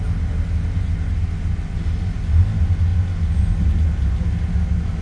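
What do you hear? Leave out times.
BMW Compact race car's engine idling while the car sits stationary, a steady low rumble heard from inside the car.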